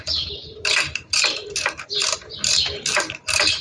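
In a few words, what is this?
ratchet wrench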